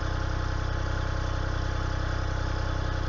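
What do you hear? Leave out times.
Takeuchi TB125 mini excavator's diesel engine idling steadily, with a couple of faint clicks.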